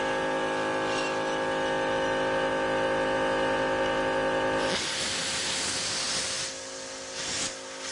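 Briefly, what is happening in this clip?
Lotos LTPDC2000D air plasma cutter, set at about 30 amps, cutting 1/8-inch steel sheet.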